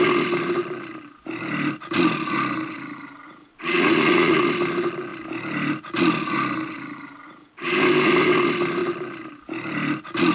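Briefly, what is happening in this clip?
Brown bear roaring.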